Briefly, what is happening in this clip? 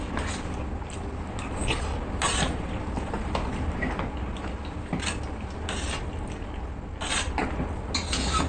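Steel spoons scraping and clinking on stainless steel plates as two people eat soft dalia, in short irregular strokes.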